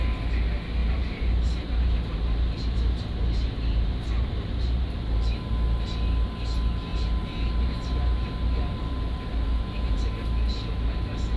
白沙尾觀光港, Hsiao Liouciou Island - In the cabin
In the cabin